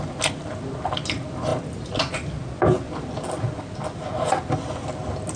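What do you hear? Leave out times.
Close-miked eating sounds: chewing with many short wet clicks of lips and mouth, as puri and curry are eaten by hand.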